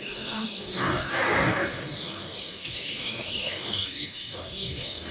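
Caged canaries chirping and trilling, with quick runs of repeated high notes, over background chatter. A short hiss comes about one and a half seconds in.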